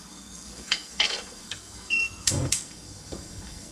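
A nonstick pan set down on a gas cooktop's metal grate with a few knocks, then a short high tone, then two sharp clicks from the burner's igniter as the knob is turned and the gas lights.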